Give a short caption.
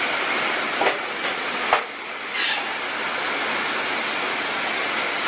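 Sawmill machinery running: a loud, steady hissing din with a faint high whine, broken by scattered sharp knocks and clatters.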